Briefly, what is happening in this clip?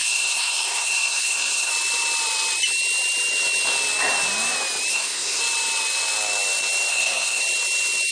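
Electric angle grinder cutting into the plastic casing of a motorcycle ignition coil held in a vise.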